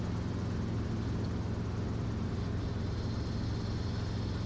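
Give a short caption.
Helicopter cabin noise in flight: the engine and rotor running loud and steady with a strong low hum, heard from inside the cockpit.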